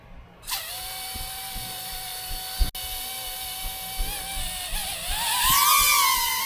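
Motors of a BetaFPV Pavo20 FPV drone spinning up about half a second in and whining at a steady high pitch. From about the middle the pitch swings up and down with the throttle.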